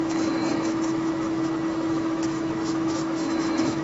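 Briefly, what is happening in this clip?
Watercolour brush used dry, scratching across textured watercolour paper in clusters of short strokes, over a steady faint hum.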